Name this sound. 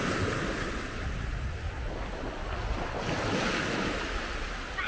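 waves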